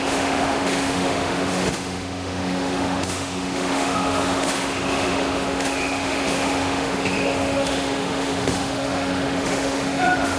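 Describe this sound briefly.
Badminton hall ambience: a murmur of voices over a steady low hum, broken by scattered sharp clicks and knocks, about eight across the stretch.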